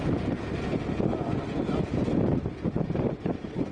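A river ferry's engine running steadily, with wind gusting over the microphone.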